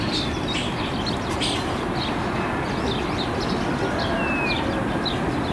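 Small birds chirping repeatedly in short high calls, one a longer downward whistle about halfway through, over a steady outdoor background hiss.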